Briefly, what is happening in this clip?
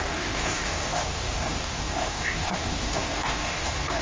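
Pages of an old hardcover book being turned by hand.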